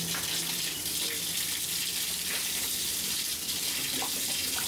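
Steady hiss with a few faint, scattered clicks.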